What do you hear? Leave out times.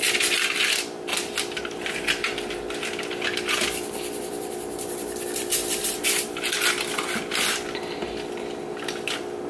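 Table salt shaken from a shaker onto a whole fish in a foil-lined baking dish: gritty, crackly patters in several separate bursts, mixed with light crinkling of the foil under the hands.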